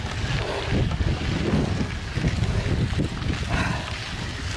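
Wind buffeting the microphone of a mountain biker's camera while riding along a trail: a steady, low rushing rumble.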